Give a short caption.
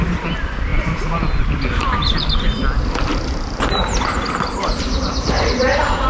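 Footsteps on a dirt path with faint voices of people talking some way off.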